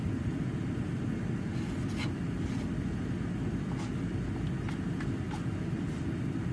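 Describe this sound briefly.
Steady low rumble of a car heard from inside its cabin.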